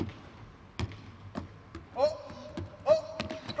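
A basketball dribbled on a hardwood court, the bounces coming about once every half second to second. In the second half, a voice calls out twice in drawn-out shouts.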